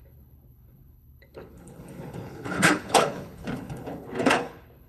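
Metal tool chest drawers sliding on their runners, one shut and another pulled open, starting about one and a half seconds in, with several louder knocks along the way.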